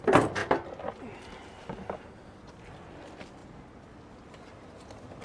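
A short cluster of sharp knocks and clatters about half a second in, then a couple of lighter knocks a second or so later, with only faint background after.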